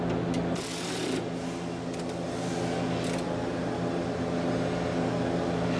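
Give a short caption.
Steady low machine hum, with several short noisy bursts over it at intervals.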